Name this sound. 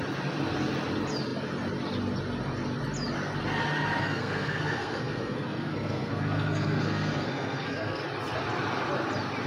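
ambient noise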